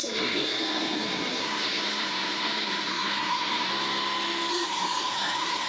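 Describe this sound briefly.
Hoover Commercial upright vacuum cleaner switched on with a click.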